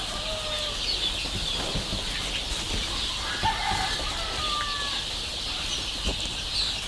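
A large flock of young gavran (desi) chicks peeping all together in a dense, continuous high chatter, with a few lower, longer calls and occasional faint knocks.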